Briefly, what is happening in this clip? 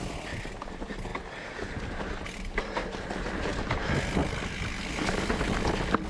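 Electric mountain bike being ridden along a dirt trail: tyres rumbling over the ground, with frequent knocks and rattles from the bike, and wind buffeting the action camera's microphone.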